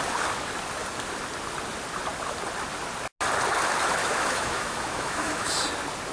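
Small sea waves washing and sloshing against breakwater rocks, a rushing wash that swells and fades. It cuts out for an instant about three seconds in, then surges again.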